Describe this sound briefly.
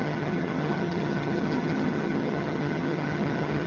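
Cabin noise of a Boeing 737-800 taxiing: its CFM56 turbofan engines running at low power with a steady high whine over a constant rumble from the wheels rolling on the runway.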